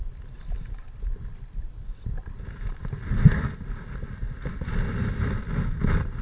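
A hooked fish splashing at the pond surface against a light fly line, over a rumble of wind and handling noise on the GoPro's microphone. The splashing gets louder about halfway through, with one sharp splash just after.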